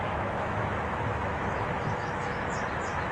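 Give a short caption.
Small songbirds singing high chirping phrases.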